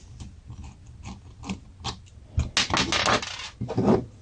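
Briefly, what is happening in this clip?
Hex driver working on the front wheel hub of an RC car, with faint clicks and ticks.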